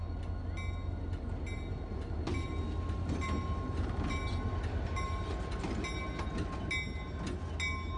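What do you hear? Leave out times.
Diesel-electric locomotive 2198 rumbling low as it rolls slowly through the station.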